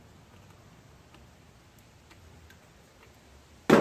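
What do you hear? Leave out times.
Light clicks of pliers and a hose clamp on the vapour hose of a Mazda Miata's charcoal canister.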